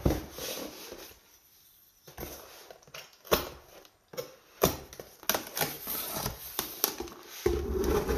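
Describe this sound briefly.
A blade slitting packing tape along the seams of a cardboard box, with tape tearing away, cardboard scraping and clicking, and the flaps being pulled open, in irregular bursts.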